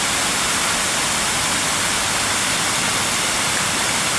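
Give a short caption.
Many fountain jets falling onto a shallow paved basin, a steady, even rush of splashing water.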